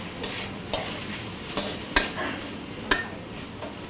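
Pork with sauce, spring onions and chilies sizzling in a wok as it is stir-fried, a metal spatula knocking and scraping against the pan about once a second, the loudest knock a little after two seconds in.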